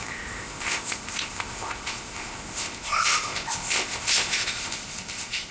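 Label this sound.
puppy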